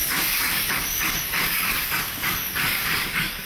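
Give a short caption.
Victorian Railways J class steam locomotive working hard up a grade.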